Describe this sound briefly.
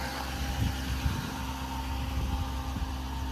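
Chevrolet C5500's Duramax 6.6-litre V8 turbodiesel running at a steady speed.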